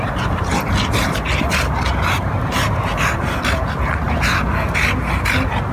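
Two large mastiff-type dogs play-fighting: an irregular, rapid run of short huffing breaths and scuffles, with faint dog whimpers.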